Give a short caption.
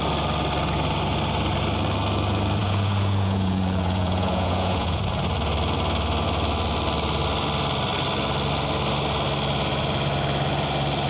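Farm tractor engine running under load while driving a rotary tiller and seed drill through soil.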